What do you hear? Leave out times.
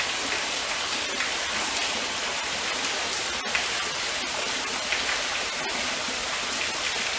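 Steady hiss and splash of falling water from a tall indoor waterfall.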